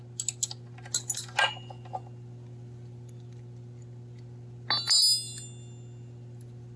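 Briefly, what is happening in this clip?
A socket ratchet working a 17 mm bolt loose on a motorcycle's foot peg bracket.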